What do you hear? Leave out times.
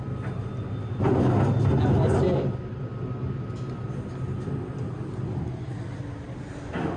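Montgomery traction elevator cab running with a steady low hum, heard from inside the cab.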